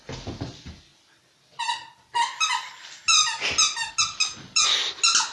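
A dog whining in a quick run of short, high-pitched squeaks, about two to three a second, starting about one and a half seconds in. Before that there are a few soft thuds and rustles.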